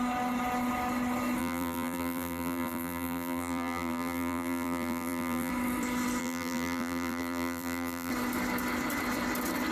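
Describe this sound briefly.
BM-63VE milling machine drilling the 19 mm oil-port hole through the wall of a honed steel tube: a steady spindle hum with cutting noise.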